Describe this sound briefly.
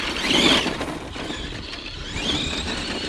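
Tamiya GF-01 radio-controlled heavy dump truck climbing a gravel slope, its electric motor and gears whining high. The whine comes in two short surges.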